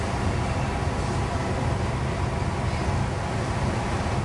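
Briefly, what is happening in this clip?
Steady engine and road drone heard inside a semi truck's cab cruising at highway speed.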